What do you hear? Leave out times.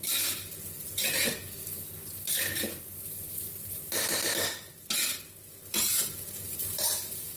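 Metal spatula scraping and clanking against a large metal wok as fried rice is stir-fried and tossed.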